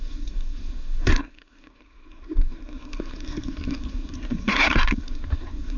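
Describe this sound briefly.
Underwater sound through an action camera's waterproof housing: a low steady rumble.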